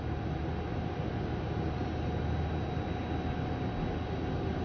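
MRI scanner's motorised patient table driving out of the bore: a steady mechanical hum and rumble with a faint steady tone over it.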